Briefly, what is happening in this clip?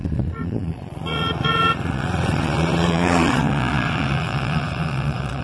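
Vehicle horn beeping.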